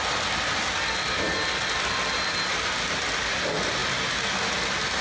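Lionel O-gauge LionChief model train running along three-rail track: a steady rolling rumble of motor and wheels, with a few soft knocks at irregular points.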